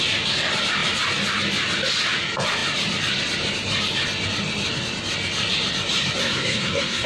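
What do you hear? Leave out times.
Brown coloured pencil shading on paper in quick back-and-forth strokes, a steady faint scratchy rubbing.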